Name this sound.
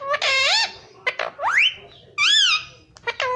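parakeet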